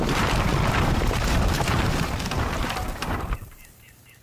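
Wooden house collapsing: timber cracking and splintering over a heavy low rumble of falling debris, which dies away about three and a half seconds in.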